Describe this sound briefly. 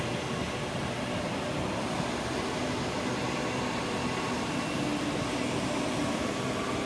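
Train running steadily: an even rumble with a few faint humming tones that drift slightly in pitch.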